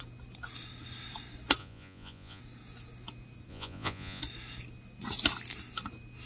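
Fine metal tweezers clicking and scraping on a tiny retaining clip and the bearing of a brushless DC laptop fan motor, in scattered sharp ticks. A louder rush of hard breathing comes a little after four and a half seconds in.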